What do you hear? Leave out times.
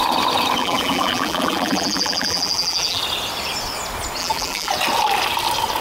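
Coffee poured from a Stanley French press into two stainless steel camp mugs, one after the other, faint.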